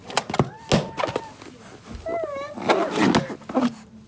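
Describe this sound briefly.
A baby mouthing and patting an inflated rubber balloon: a handful of sharp taps on the balloon, with short squeaks in between that waver in pitch.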